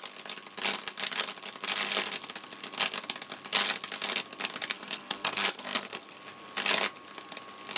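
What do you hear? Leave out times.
High-voltage arcing through bacon wired to a microwave oven transformer, the meat burning where the current passes.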